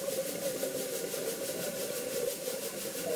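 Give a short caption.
Underwater ambience picked up through a camera's underwater housing: a steady, churning low rumble that holds an even level throughout.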